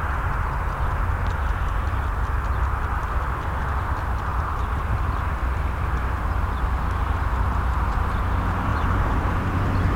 Weimar, Deutschland - suedpunkt
SeaM (Studio fuer elektroakustische Musik) klangorte - suedPunkt
Weimar, Germany, 23 April 2012